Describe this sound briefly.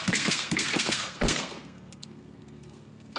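Blank gunfire in a WWII battle re-enactment: irregular single rifle shots.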